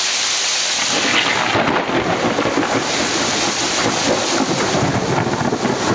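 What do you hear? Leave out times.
Torrential rain falling steadily.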